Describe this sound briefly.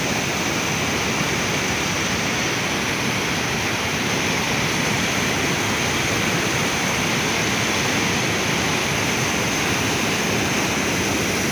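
Muddy floodwater rushing in white-water rapids through a rocky channel below an overflowing reservoir spillway, a steady loud rush of water. The reservoir is spilling over after heavy rain.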